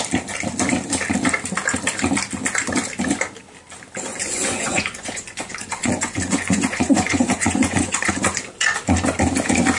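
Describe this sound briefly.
English bulldog eating raw minced meat from a stainless steel bowl: rapid, wet chewing and smacking that runs almost without a break.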